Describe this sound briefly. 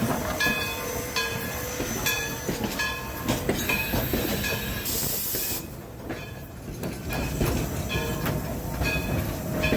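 East Broad Top No. 16, a narrow-gauge 2-8-2 steam locomotive, sounding its whistle as a steady chord of several notes.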